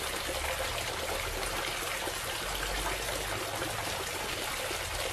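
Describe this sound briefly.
Water from a small DIY submersible pump pouring out of a pipe spout in a steady stream and splashing onto bare soil.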